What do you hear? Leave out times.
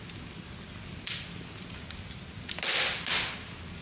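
Wood logs burning in an open fireplace: a steady low rumble of flames with irregular crackles and sharp pops, a few louder.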